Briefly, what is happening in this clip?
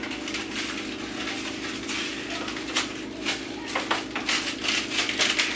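Parchment paper being handled and trimmed to fit an organizer.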